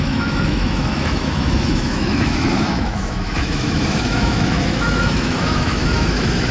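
Land Rover Discovery SUV driving slowly up a soft sandy gully toward the microphone, its engine running steadily under load.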